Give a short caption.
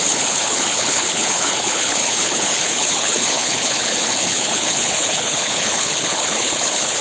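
Small mountain stream running over rocks, a steady rush of water.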